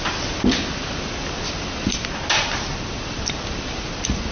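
A few separate small metal clicks and taps from a Winchester Model 70 rifle bolt and a small Allen wrench as the spring-loaded extractor plunger is pressed down and the extractor worked off. The sharpest click comes about two seconds in.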